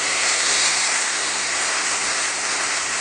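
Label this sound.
hair dryer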